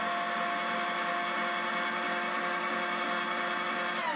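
Drill-milling machine spindle and motor running at steady speed with a whine of several even tones, then spinning down with falling pitch near the end as it is switched off.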